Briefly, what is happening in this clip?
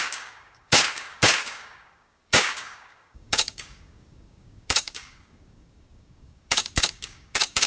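Shots from a CZ Scorpion EVO 3 S1 semi-automatic .22 LR carbine, each a sharp crack with a short echo.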